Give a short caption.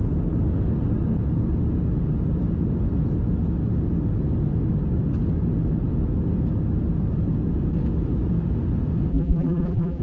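Steady low rumble of a moving vehicle, with a few faint ticks over it.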